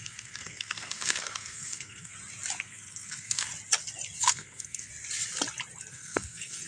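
Long-handled narrow spade cutting and scraping into moist soil around a durian seedling's root ball as it is dug out, in irregular short strokes, the sharpest a little past the middle.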